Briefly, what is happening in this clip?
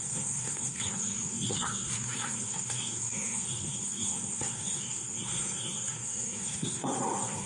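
Night insects chirring in a steady high chorus.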